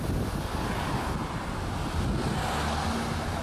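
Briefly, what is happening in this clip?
Street traffic heard from a moving vehicle, with wind rushing over the microphone.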